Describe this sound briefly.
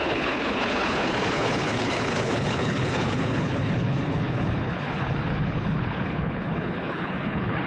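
A large airplane's engines passing close by.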